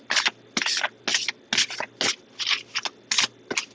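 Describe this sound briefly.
Deck of tarot cards being shuffled by hand.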